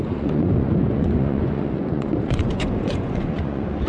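Wind buffeting the microphone in a steady low rumble, with a sharp knock at the start and a few light clicks of handling about two and a half seconds in.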